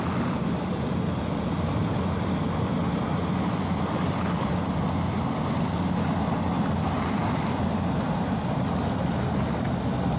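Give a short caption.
Small coastal general cargo ship passing close by: the steady low hum of its engine under the rushing wash of its bow wave and hull on the water, with wind buffeting the microphone.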